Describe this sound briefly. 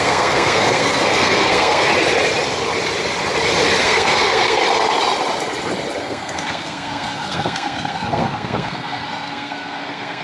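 Passenger coaches of an express train rushing past at speed, wheels running over the rails. The sound swells as each coach goes by.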